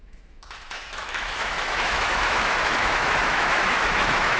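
Audience applauding at the end of an aria: a few scattered claps about half a second in, quickly swelling into full, steady applause.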